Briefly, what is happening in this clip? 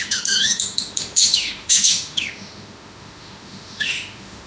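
Budgerigars chirping and chattering in repeated bursts.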